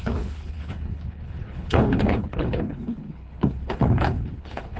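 Plastic wheeled cart knocking and banging against the rear-loading garbage truck's tipper and hopper as it is dumped and brought down, with loud thuds about two seconds and four seconds in and smaller knocks between, over the truck's engine running.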